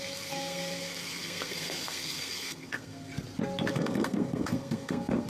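Stingray pieces deep-frying in hot oil in a metal wok, sizzling steadily; the sizzle cuts off about two and a half seconds in. Then a pestle pounds chilies and salt in a wooden mortar: a quick run of sharp knocks, about five a second.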